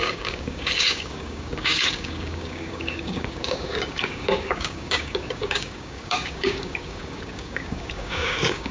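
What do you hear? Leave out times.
Noodles slurped from chopsticks in several short pulls.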